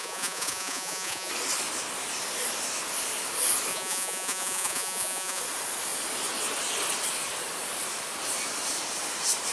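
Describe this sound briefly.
A fine, crackly high hiss from cola spraying out of a pinhole leak in a Coca-Cola can, a hair-fine jet under pressure like an airbrush, with no visible hole.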